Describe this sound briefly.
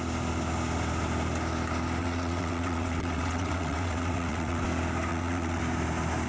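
Tractor-powered wheat thresher running steadily: a constant mechanical drone from the tractor's engine and the threshing machine as wheat is fed through.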